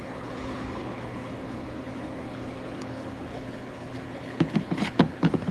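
A steady low mechanical hum in the room, then a quick cluster of sharp knocks and clatters near the end as things are handled and moved about.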